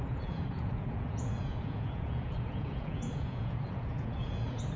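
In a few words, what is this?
bird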